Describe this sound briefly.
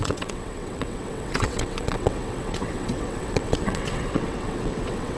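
Scattered light clicks, ticks and rustles of a handheld camera being moved and reframed, over a steady faint hiss with a thin high-pitched whine.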